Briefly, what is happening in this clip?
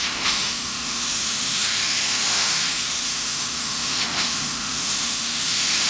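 Pressure washer jet blasting wooden deck boards: a loud, continuous hissing spray that swells and dips as the nozzle sweeps across the wood, over a steady low hum.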